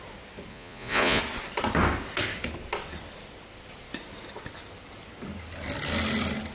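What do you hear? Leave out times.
Plain weaving on a wooden rigid heddle loom: a stick shuttle sliding through the warp threads with a rasping rub, and the heddle knocking sharply as it is shifted between up and down and beaten against the cloth. The rubs and knocks come in irregular rounds, with quieter gaps between.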